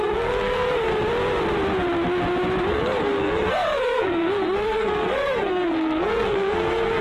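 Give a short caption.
FPV quadcopter's brushless motors and propellers whining, heard through the onboard camera.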